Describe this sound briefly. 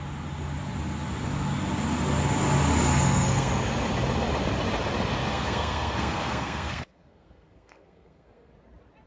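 SBB Am 843 diesel locomotive approaching and passing with its wagons.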